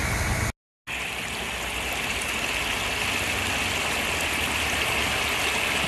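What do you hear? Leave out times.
Storm water after a hailstorm.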